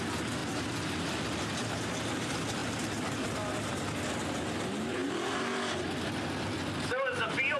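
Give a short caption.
A field of dirt-track modified race cars running laps, the loud, continuous sound of many engines overlapping, their pitches rising and falling as cars lift and accelerate through the turns.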